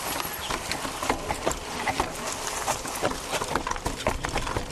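E-mountain bike clattering over a rough trail: a dense, irregular run of knocks and clicks over a constant low rumble.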